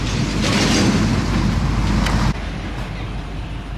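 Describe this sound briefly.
Heavy truck diesel engine hauling an oversize load on a lowboy trailer.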